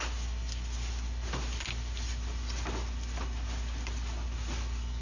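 A few small, sharp clicks and taps of metal tweezers and handling on a power supply circuit board, the loudest about two seconds in and another near the end, over a steady low hum.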